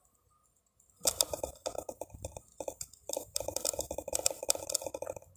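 Whiteboard eraser scrubbing back and forth across the board, a rapid scratchy rubbing that starts about half a second in and stops shortly before the end.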